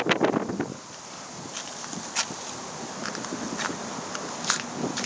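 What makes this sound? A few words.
wind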